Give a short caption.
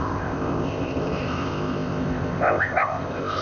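Motorcycle engine idling steadily under street traffic noise.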